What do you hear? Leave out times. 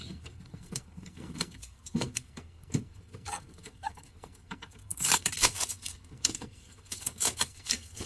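Hands handling the plastic fittings inside a new refrigerator: the protective plastic film on the shelves rustles, and the plastic shelves and vegetable crisper drawer give irregular clicks and taps.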